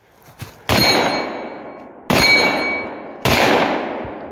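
Three single shots from a CZ Scorpion carbine, spaced a little over a second apart. Each trails off in an echo with a brief ring.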